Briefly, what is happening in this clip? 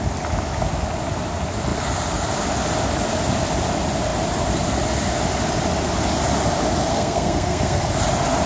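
Rough sea surf breaking and washing over a pebble beach, mixed with strong wind buffeting the microphone in a steady, dense rush of noise.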